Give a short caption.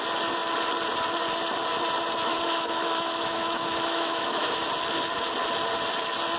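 Tesla-valve pulse jet engine running steadily.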